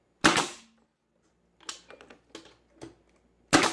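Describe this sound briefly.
Pneumatic stapler driving staples into wood trim.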